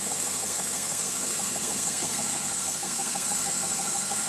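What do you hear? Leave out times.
Stationary belt sander running steadily while a small wooden piece is held against the moving belt and sanded to shape, with a constant high hiss over the motor's hum.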